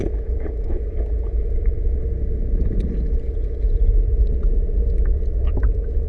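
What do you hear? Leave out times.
Boat engine idling, heard underwater through the hull and water: a steady low rumble with a constant hum, and scattered faint ticks.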